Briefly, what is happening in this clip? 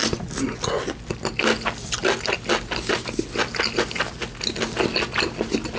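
Close-miked chewing of a mouthful of food, with many small wet clicks and crunches.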